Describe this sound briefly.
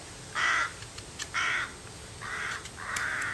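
A crow cawing.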